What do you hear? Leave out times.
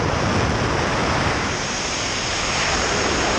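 Rush of air over the camera's microphone while flying fast under a speedflying wing: loud and steady, swelling and easing with the airspeed.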